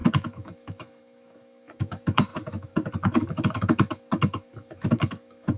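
Typing on a computer keyboard: quick runs of keystrokes with a pause of about a second near the start, over a faint steady hum.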